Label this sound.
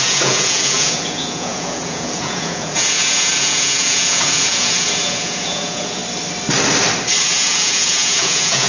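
compressed air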